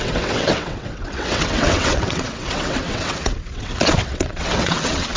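Rustling and crackling of dry leaves and brush, with several sharp snaps scattered through it.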